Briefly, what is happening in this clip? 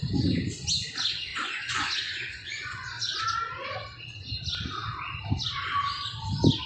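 Small birds chirping and twittering busily in many short, high calls.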